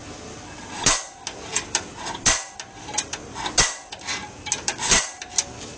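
Spring-loaded automatic center punch snapping against the sheet-metal radiator support: four loud, sharp snaps about a second and a half apart, with lighter clicks between them. Each snap marks the center of a spot weld so it can be drilled out.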